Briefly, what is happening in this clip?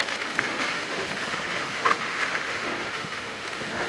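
Mountain bike rolling downhill on a rough dirt trail: steady tyre noise on loose dirt, with frequent clicks and rattles from the bike over bumps.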